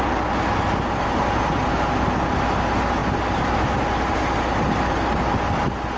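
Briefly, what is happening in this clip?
Heavy diesel engines running steadily, a deep hum with a steady whine above it, while a container handler lifts a shipping container onto a military truck.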